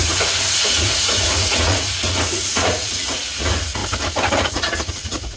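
Chopped onions sizzling as they fry in a stainless steel pan, with a steel spoon scraping and clinking against the pan as they are stirred. The sizzle thins near the end, and one sharp clink sounds just before the end.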